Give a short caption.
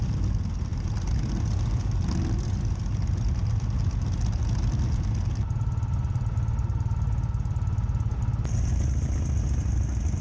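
Motorcycle engine running steadily while riding in a group procession, heard from a camera on the bike, with wind rushing past.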